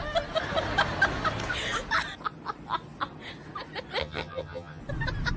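Snickering laughter in quick short bursts, louder in the first couple of seconds and fainter after that.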